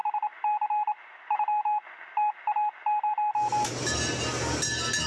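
Morse-code-style beeping on one steady pitch, in short and long pulses, thin and narrow as if heard over a radio. About three and a half seconds in, it stops and a loud steady hum and hiss takes over, the running of a walk-in cooler's refrigeration, with a few clinks.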